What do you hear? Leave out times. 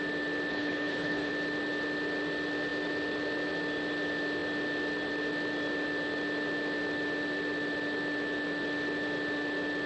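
Model airplane's motor and propeller running at a steady throttle: an unchanging hum and high whine over the rush of air, heard through the aircraft's onboard camera.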